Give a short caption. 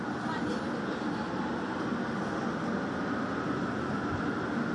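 Gwangju Metro Line 1 subway train running, heard from inside the car as it leaves the station into the tunnel: a steady rumble of wheels on rail, with a faint whine slowly rising in pitch as it picks up speed.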